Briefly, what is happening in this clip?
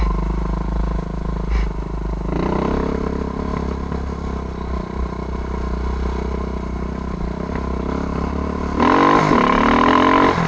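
KTM off-road motorcycle engine running at low revs along a rough dirt track.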